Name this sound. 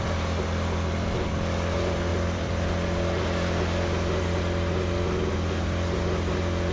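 outboard motor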